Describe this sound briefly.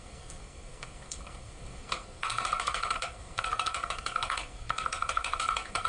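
A single Gateron Optical Yellow linear key switch being pressed over and over: first a quick, even run of light clicks.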